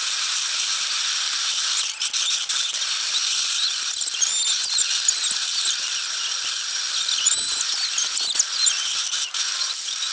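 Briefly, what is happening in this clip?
Steady squeaking and rattling of a child's bicycle rolling along pavement, heard close up from a camera mounted on the handlebars.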